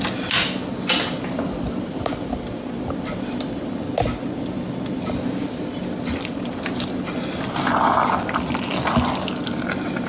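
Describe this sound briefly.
A spatula scooping thick egusi soup from a pot onto a plate: wet squelching and scattered clicks and scrapes.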